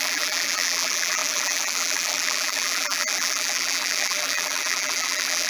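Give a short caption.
Cheap hot-air plastic welder running steadily, its blower pushing a constant rush of hot air as the nozzle heats the plastic hull of a sea kayak.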